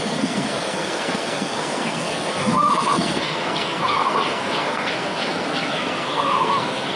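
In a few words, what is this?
bird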